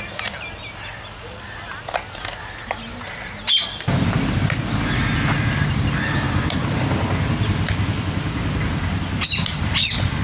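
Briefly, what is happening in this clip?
Knife chopping green beans on a plastic cutting board: irregular sharp taps.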